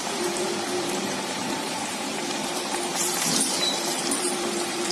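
Garelu (lentil-dough fritters) deep-frying in hot oil in a steel kadai, the oil bubbling and sizzling steadily, with louder crackling about three seconds in.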